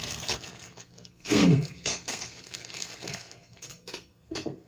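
Handling noise from a hand-held camera being picked up and carried: rustling and rubbing on the microphone, with a run of short knocks and clicks and a brief falling tone about one and a half seconds in.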